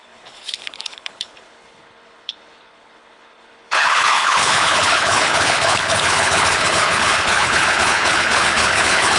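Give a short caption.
A few light clicks.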